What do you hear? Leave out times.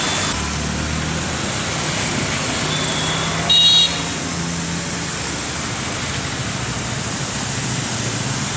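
Road traffic on a hill bend: a bus engine running with a steady low drone, and several short vehicle horn toots spaced through, about five in all.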